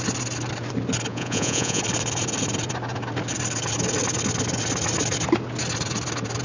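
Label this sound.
pen on paper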